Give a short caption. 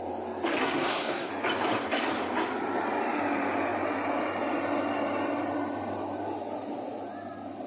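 Komatsu PC200 hydraulic excavator running and moving on its steel crawler tracks: diesel engine and hydraulics working steadily, with track links clanking and squealing.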